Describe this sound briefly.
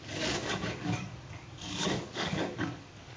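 Cleaver chopping lemongrass stalks on a wooden chopping board.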